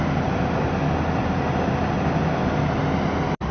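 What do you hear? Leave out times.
Heavy diesel engines of a motor grader and an excavator running steadily.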